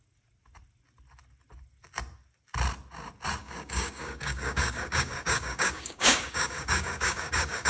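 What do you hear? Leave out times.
Coping saw cutting into a pine board.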